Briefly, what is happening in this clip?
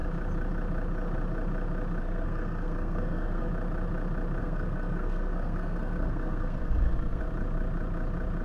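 Mercedes-Benz Citaro city bus's rear engine idling steadily while the bus stands at a stop.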